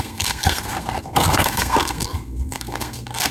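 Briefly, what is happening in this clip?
Paper pages of a picture book rustling and crackling as hands turn and flatten them.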